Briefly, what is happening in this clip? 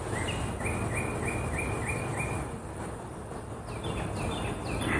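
Honeybees humming low and steady around an opened hive.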